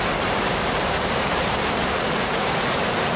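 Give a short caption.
Waterfall and river rapids: a steady, even rush of water falling over rock ledges and running over rocks.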